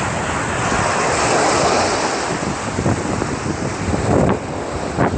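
Sea surf breaking and washing up a sandy beach, swelling a little a second or two in, with wind buffeting the microphone.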